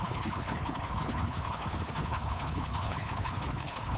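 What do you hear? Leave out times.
KAMAZ truck's diesel engine running steadily, a continuous low rumble at an even level.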